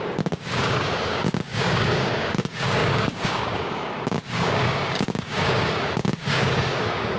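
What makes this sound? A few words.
fireworks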